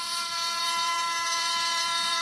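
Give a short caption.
Handheld rotary tool with a small cut-off disc running at a steady high whine while cutting PVC sheet.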